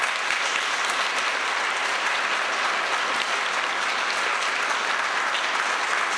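A large seated audience applauding: dense clapping that starts suddenly and holds steady.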